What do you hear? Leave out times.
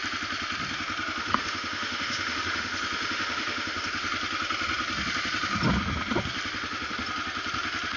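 Kawasaki KLR650's single-cylinder four-stroke engine running steadily at idle, with a few light knocks and clatters over it.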